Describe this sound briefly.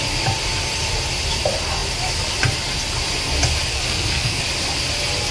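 Minced garlic sizzling in hot oil in a nonstick pan, with a steady hiss. A plastic spatula stirs it, scraping and tapping against the pan now and then.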